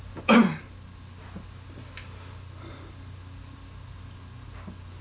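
A man coughs once, short and sharp, about half a second in; afterwards only a steady low hum remains.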